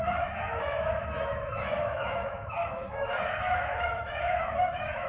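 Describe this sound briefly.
A pack of beagles baying steadily while running a swamp rabbit, several voices overlapping without a break.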